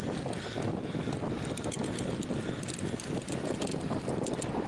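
Wind buffeting the microphone on a moving road bicycle, a steady rumble, with scattered runs of quick ticking from the bike's freewheel from about a second in.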